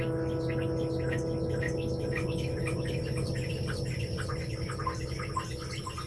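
Ringing notes of a plucked string instrument: a low hum with several steady higher tones, slowly fading toward the end, with scattered high tinkling ticks over them.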